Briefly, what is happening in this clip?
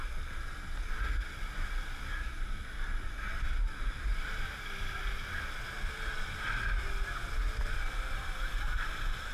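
Wind buffeting the microphone of a body-worn camera on a climber scaling a rope cargo net, a gusty low rumble, with faint rope and timber handling noise underneath.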